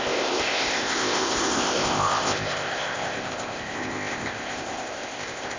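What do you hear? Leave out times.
Lionel 2356 Southern F3 O-gauge diesel and its streamlined passenger cars running past on three-rail track, wheels rumbling and clicking over the rails.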